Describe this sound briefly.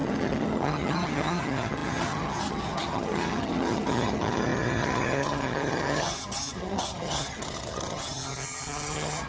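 Two-stroke petrol engine of a 1/5-scale HPI Baja RC truck running on the throttle, its pitch rising and falling repeatedly as it revs up and eases off.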